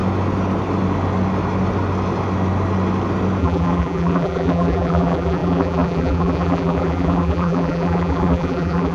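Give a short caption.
Kubota DC70 rice combine harvester's diesel engine running steadily under load as the machine cuts and threshes rice, heard loud from the operator's seat: an unbroken low drone over dense machine noise.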